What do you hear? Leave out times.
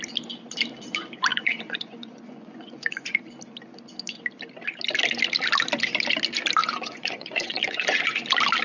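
Close-up wet kitchen sounds of a spoon and hands stirring and mixing a buttery sauce in plastic food containers.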